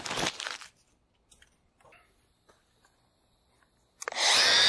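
A paper instruction sheet crumpled by hand in the first second. About four seconds in, a handheld power tool starts up with a loud steady high whine over a low hum.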